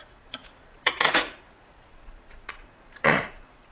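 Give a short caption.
Eating utensils clinking against a metal pot and a stainless steel bowl: a few sharp, separate clicks.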